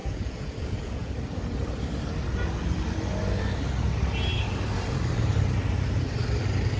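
Steady road-traffic noise with a deep engine rumble.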